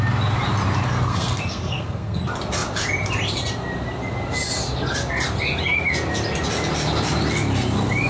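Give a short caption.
Caged songbirds chirping and singing in short, scattered phrases.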